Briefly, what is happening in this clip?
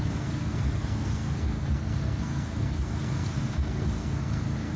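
A Mastercraft X30 ski boat's engine runs steadily under way, with the rush of its churning wake.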